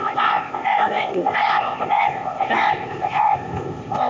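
Footballers' voices shouting on the pitch during an attack on goal: about six short calls, each rising and falling in pitch, roughly every half second. A faint steady low hum runs underneath from about a second in.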